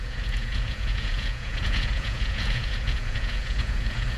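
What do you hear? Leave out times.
Wind rushing over a helmet-mounted microphone on a moving motorcycle, with the bike's engine running underneath as a low drone.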